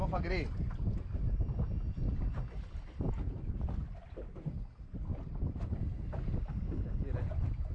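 Wind buffeting the microphone on a boat at sea, a continuous low rumble, with brief bits of voice just after the start and near the end.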